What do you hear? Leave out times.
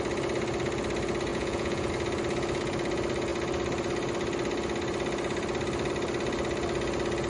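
Maatri/Lejia multi-head computerized embroidery machine running steadily, its needle heads stitching into a woven mat, with a constant mechanical hum.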